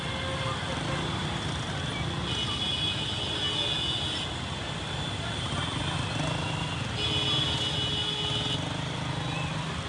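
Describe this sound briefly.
Dense street crowd moving with motorcycles and three-wheeled taxis: a steady din of engines and voices.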